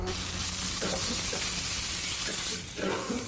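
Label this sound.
fire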